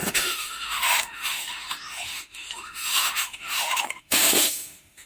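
A sandy hand rubbing and pressing over an inflated rubber balloon: a string of irregular scraping, crunchy rubs, with one louder burst of noise about four seconds in.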